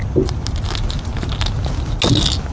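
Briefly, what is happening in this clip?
Light clicks and rattles as a bluegill hooked on a topwater popper is reeled to the boat and lifted aboard.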